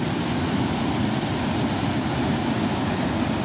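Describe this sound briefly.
Floodwater rushing over a reservoir spillway in full spate: a loud, steady roar of whitewater, heaviest in its low rumble.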